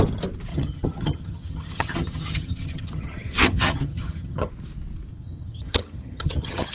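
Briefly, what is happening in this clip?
Irregular knocks and clicks of gear and hull being handled in a small boat, over a low wind rumble on the microphone.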